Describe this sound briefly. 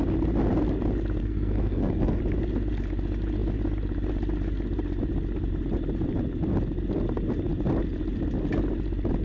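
Honda NC700's parallel-twin engine running steadily as the bike rides over a rocky dirt track, with stones and gravel clattering under the tyres.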